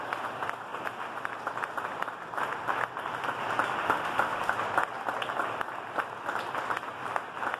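A room full of people applauding, many hands clapping at once in a steady, sustained round of applause.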